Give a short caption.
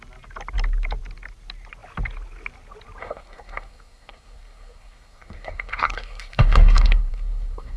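Water splashing and sloshing against the bow of a plastic kayak under paddle strokes, in irregular bursts.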